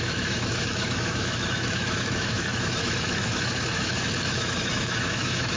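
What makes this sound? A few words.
engine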